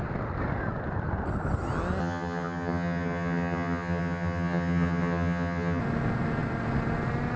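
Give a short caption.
Air rushing over the onboard camera of an MS Composit Swift 2 RC plane in a glide.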